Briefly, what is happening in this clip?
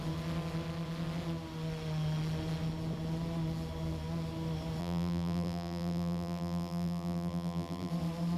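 Blade 350 QX quadcopter's four electric motors and propellers buzzing loud and close, heard from the GoPro on board. The pitch wavers up and down as the throttle changes during lift-off and climb, and holds steady in between.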